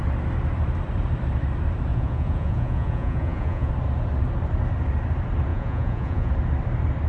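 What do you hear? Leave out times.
Double-decker bus cruising on a highway, heard inside its upper deck: a steady low engine and road rumble with a fainter hiss of tyres and wind.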